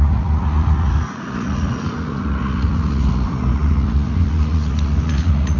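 Airplane passing overhead, a steady low rumble.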